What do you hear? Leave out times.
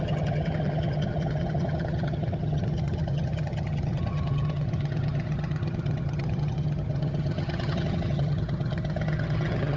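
Onboard sound of a motorcycle ridden on the road: its engine running under a constant low rumble of wind and road noise. The engine note rises and falls as the bike slows and picks up speed again.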